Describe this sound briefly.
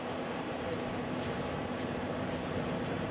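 Steady hum and hiss of a standing locomotive.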